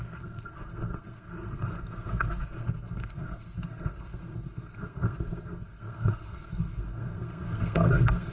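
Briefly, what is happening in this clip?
Wind buffeting the microphone of an action camera on a pole during paraglider flight: a deep, rumbling rush.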